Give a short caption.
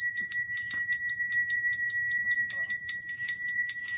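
Balinese priest's handbell (genta) rung continuously.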